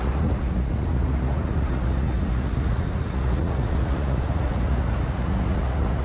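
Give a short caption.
Small waves breaking and washing up on a sandy beach, a steady wash of surf, with wind buffeting the microphone and adding a low rumble.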